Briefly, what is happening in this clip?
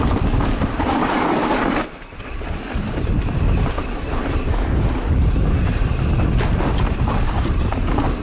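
Mountain bike running fast down a dirt enduro trail: tyres rumbling over the ground with the bike rattling.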